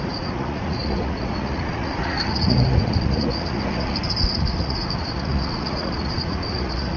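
A steady high-pitched insect trill over a low background rumble, with a brief louder low rumble about three seconds in.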